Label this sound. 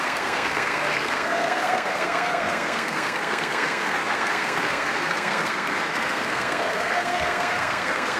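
audience applause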